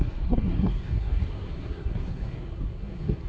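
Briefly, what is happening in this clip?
Road traffic passing, heard from a bicycle riding through city streets, with wind rumbling on the action camera's microphone.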